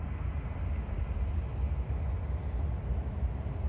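Low, steady rumble of an approaching BNSF freight train's diesel locomotives, still far off.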